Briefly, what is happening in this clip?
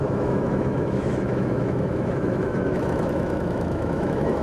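Detroit Diesel Series 60 EGR diesel engine of a 2001–03 MCI D4500 commuter coach running steadily, its pitch drifting gently up and down.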